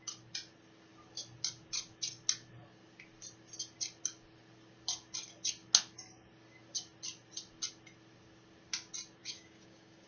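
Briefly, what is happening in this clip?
A deck of oracle cards being shuffled by hand: quick runs of crisp card clicks, a few at a time, with short pauses between.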